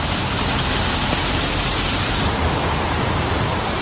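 Water of a small stream rushing down a narrow waterfall and over a small weir: a steady, dense splashing hiss. About two and a half seconds in, the sound shifts slightly and the highest hiss softens.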